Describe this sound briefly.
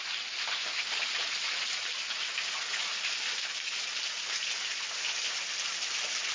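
Steady splashing hiss of falling water from a small waterfall trickling over a rock ledge onto the rocks below.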